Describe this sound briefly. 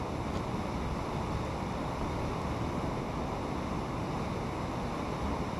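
Fast-flowing channel water rushing steadily, an even noise with no breaks.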